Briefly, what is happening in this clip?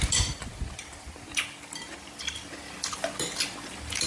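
Metal spoons clinking and scraping against ceramic plates and bowls during a meal, in irregular clinks with louder clusters here and there.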